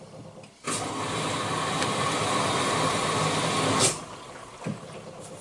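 Miele W1 washing machine letting water into the drum mid-wash. About half a second in, a loud rush of water starts suddenly, lasts about three seconds and stops with a click, followed by a single thump, over the drum's low, steady tumbling.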